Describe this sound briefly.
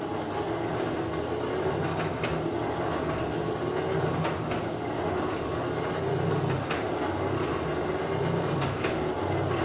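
A blacksmith's forge running to reheat a copper rod for upsetting.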